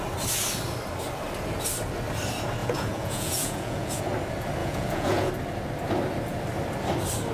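Madill 120 grapple yarder running under load while yarding logs with the grapple, heard from inside the operator's cab: a steady, loud engine drone with several short hisses and a few clanks.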